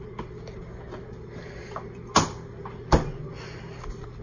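Two sharp knocks, about two and a half and three seconds in, over a steady low hum.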